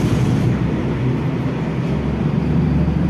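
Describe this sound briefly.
Road traffic: a steady low rumble of passing vehicles.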